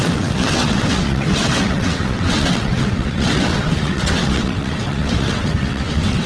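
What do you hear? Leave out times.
Container freight train rolling past: the wheels of its container flat wagons click and clatter over rail joints above a steady rumble.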